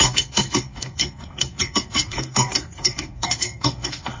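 A quick, irregular run of sharp metallic clicks and clinks, several a second and loudest in the first second, from hand work with metal engine parts as a cylinder is fitted down over the piston and rings of a Kawasaki KLX110 engine.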